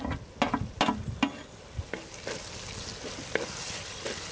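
Chopped tomatoes sizzling in hot oil with fried onions while being stirred, with several sharp knocks of the utensil against the pan in the first second and a half. The sizzle grows louder and steadier about halfway through.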